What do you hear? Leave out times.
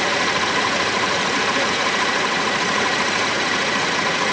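2016 Cadillac SRX engine idling steadily with the AC compressor engaged, heard under the open hood, with a faint steady whine over the running noise.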